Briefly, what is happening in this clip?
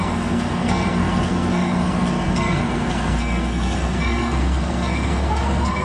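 Diesel passenger locomotives at a station platform.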